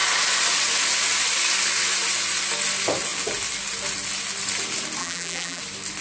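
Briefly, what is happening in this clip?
Appam rice batter hitting a hot, oiled iron appam pan (appachatti) and sizzling loudly. The sizzle starts suddenly and slowly fades as the batter sets.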